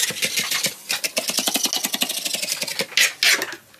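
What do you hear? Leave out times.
Chef's knife rapidly chopping and mincing garlic cloves on a bamboo cutting board.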